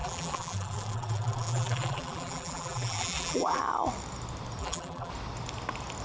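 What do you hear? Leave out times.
Daiwa Revros LT 2500 spinning reel being cranked against a hooked, pulling fish.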